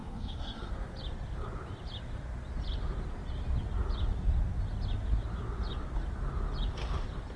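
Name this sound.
bird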